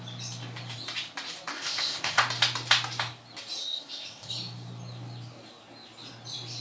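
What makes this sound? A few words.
dog scratching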